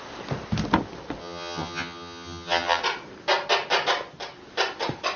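A two-way radio (walkie-talkie) giving off short crackling, buzzy bursts, several a second, from about two and a half seconds in until near the end, after a few soft knocks about half a second in.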